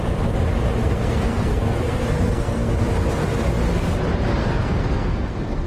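Snow avalanche rumbling: a loud, steady, deep rushing noise, with a faint held tone underneath. The hiss on top thins out about four seconds in.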